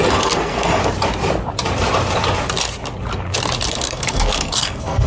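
Irregular clicks and rustling from a pita sandwich being picked apart by hand and eaten.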